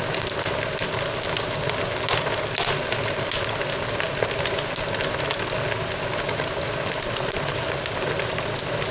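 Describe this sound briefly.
Wood logs burning in a fireplace, crackling with irregular sharp pops.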